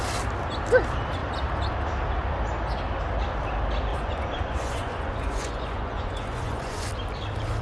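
Outdoor background noise: a steady hiss with a low rumble underneath, and one short, rising squeak about a second in.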